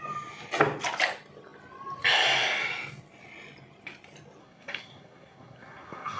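Someone chugging soda from a plastic bottle: gulps and gurgling from the bottle with short squeaky pitched noises, then a loud breathy gasp or rush of air in the middle before the drinking goes on.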